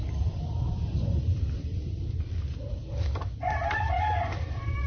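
A rooster crows once, a call of about two seconds starting a little past halfway, with its pitch bending down at the end. A few light clicks of album pages being handled come just before it, over a steady low hum.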